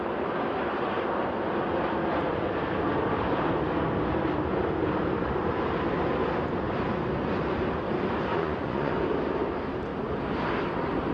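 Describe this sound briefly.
Boeing 767-300ER's twin jet engines at takeoff power during the takeoff roll: steady, loud jet noise that slowly fades as the airliner accelerates away down the runway.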